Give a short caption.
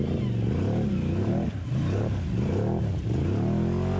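Can-Am Outlander XMR 850 ATV's V-twin engine running under load while riding.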